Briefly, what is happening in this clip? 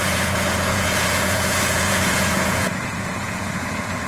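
Bizon Z056 combine harvester running while harvesting grain: its SW 400 six-cylinder diesel engine and threshing machinery make a steady drone.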